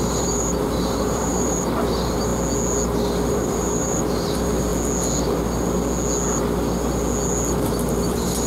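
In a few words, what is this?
insect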